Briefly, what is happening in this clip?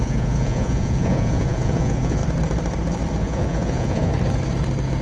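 A construction machine's engine idling steadily, a low, unchanging hum.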